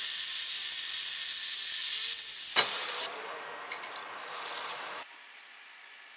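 Angle grinder's thin cut-off wheel cutting through a rectangular metal tube clamped in a vise: a steady high hiss of abrasive on metal, with a sharp clink about two and a half seconds in, then stopping abruptly. A few light metal clicks follow, then near silence.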